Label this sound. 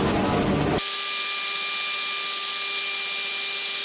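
aircraft engine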